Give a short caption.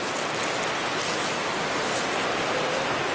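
Mountain river rushing close by: a steady, even rush of flowing water.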